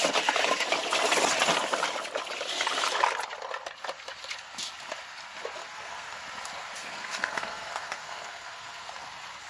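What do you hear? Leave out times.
Aluminium ingots knocked out of a steel muffin-tin mould, clinking and knocking one by one onto hard ground.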